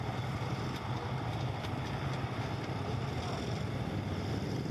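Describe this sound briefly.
Steady engine drone with a constant low hum, holding level throughout.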